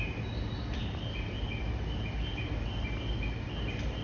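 Station platform ambience: a steady low rumble, with a high chirping of short notes that alternate between two or three pitches, about three or four a second.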